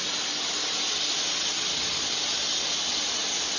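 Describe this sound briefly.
CNC hot spinning machine forming a red-hot workpiece: a loud, steady hiss from its heating torch flame over a steady machine hum, with no separate knocks or strokes.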